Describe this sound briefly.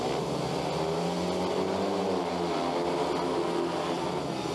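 Several speedway bikes, each with a 500cc single-cylinder methanol engine, racing on full throttle. Their engine notes rise and fall together as they power round the track.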